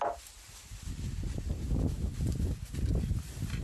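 Wind buffeting the microphone: an irregular low rumble that swells and fades, loudest about two and three seconds in.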